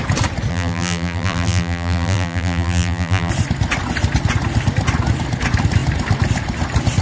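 Vintage stationary engines running: a fast, steady low chugging, with irregular sharp clicks over it.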